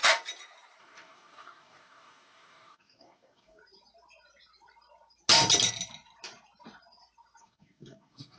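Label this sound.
air pistol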